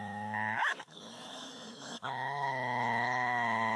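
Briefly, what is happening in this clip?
Dog growling in long, drawn-out stretches with a wavering pitch, broken by several sharp clicks or abrupt cuts.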